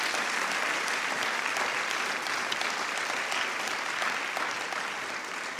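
A large audience applauding steadily, with dense, even clapping that begins to thin out near the end.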